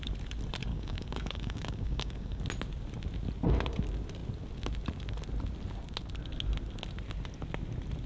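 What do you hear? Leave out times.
Wood fire of dry split logs crackling, with irregular sharp pops, a few louder than the rest.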